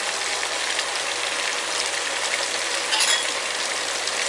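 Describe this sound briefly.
Coconut-milk red curry simmering in a pan on the stove.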